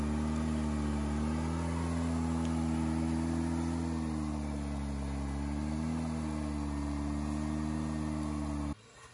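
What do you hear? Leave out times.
Engine of a modified UAZ off-roader labouring under heavy load as it ploughs through deep mud.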